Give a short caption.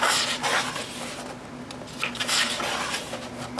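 Pages of a paperback coloring book being turned by hand: paper rustling in several short bursts.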